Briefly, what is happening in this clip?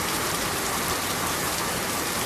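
Heavy rain falling steadily, an even hiss.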